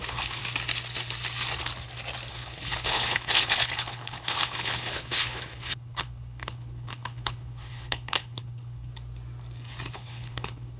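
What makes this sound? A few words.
paper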